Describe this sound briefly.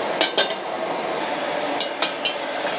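Stir-frying in an iron wok: a metal spatula scraping and clicking against the wok while the food sizzles over a steady gas burner.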